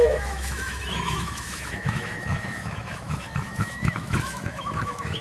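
A dog's short yelp that rises and falls in pitch right at the start, followed by quieter low crackling and rustling.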